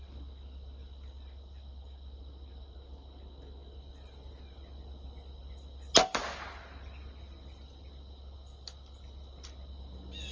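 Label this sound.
crossbow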